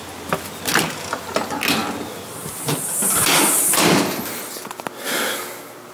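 Storm door and entry door being opened and shut: a string of latch clicks and knocks, the loudest bang about three and a half seconds in over a short rushing hiss.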